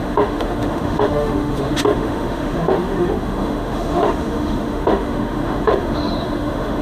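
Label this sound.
clicks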